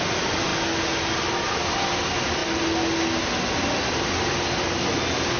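HSBC Rain Vortex, a tall indoor waterfall, with a sheet of water pouring down into its pool: a steady, even rush of falling water.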